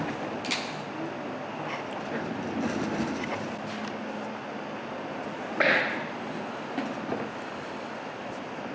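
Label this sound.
room noise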